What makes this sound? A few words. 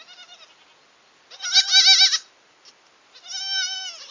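goat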